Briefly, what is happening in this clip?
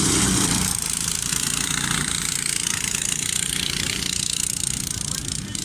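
Cyclekart's small engine running hard as the kart passes close on a dirt track.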